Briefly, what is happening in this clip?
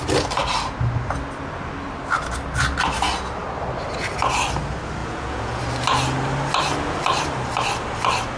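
Kitchen knife chopping bell peppers and a tomato on a bamboo cutting board, the blade knocking sharply on the wood at each cut.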